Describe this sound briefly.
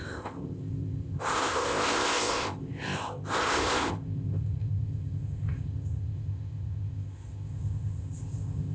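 A person blowing hard by mouth across wet acrylic paint on a canvas, pushing the paint out into blooms.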